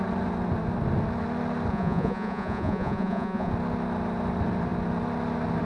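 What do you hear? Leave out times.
Quanum Nova quadcopter's brushless motors and propellers whining steadily, heard close up from aboard the craft in flight. The pitch shifts up and down as the throttle changes.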